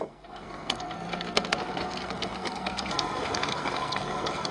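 Vertical anchor windlass running, its motor whining steadily while the rusty anchor chain clatters link by link over the gypsy as chain is paid out to anchor. The whine starts about half a second in.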